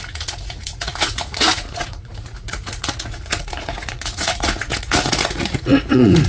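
Foil Pokémon booster pack crinkling and crackling as it is handled, then torn open near the end.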